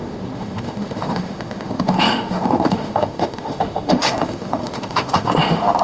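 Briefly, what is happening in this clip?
Flat-blade screwdriver prying at the seam of a JBL Charge speaker's plastic housing: scattered plastic clicks and short scrapes.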